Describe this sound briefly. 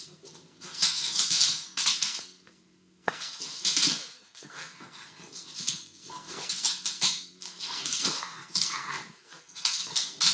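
French bulldogs barking and yapping in repeated short bouts, with bursts of harsh, hissy noise between the barks.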